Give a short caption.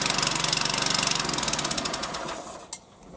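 Hyundai HYM430SPER self-propelled roller mower's 139cc petrol engine running steadily after an electric start, blade turning.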